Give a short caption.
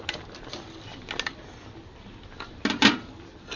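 A metal serving spoon clinking and scraping against a metal pot as boiled crayfish are scooped out: a few scattered clinks.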